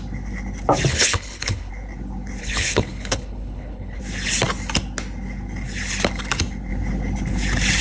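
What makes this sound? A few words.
booster pack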